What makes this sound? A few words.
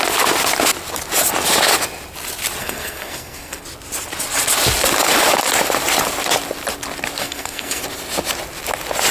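backpack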